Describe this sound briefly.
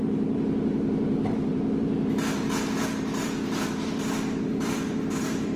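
Wheel-spinning machine running steadily with a 2013 Victory Judge front rim turning on it, giving a constant motor hum. This is a spin test for runout.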